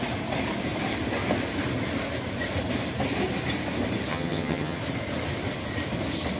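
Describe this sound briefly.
Loaded grain hopper cars of a long freight train rolling past, a steady rumble of steel wheels on rail. Now and then a brief, faint wheel squeal sounds.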